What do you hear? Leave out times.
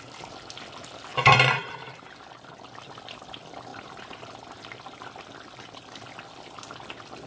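Deer-meat curry simmering in an uncovered pot, its still-watery gravy bubbling with frequent small pops and crackles.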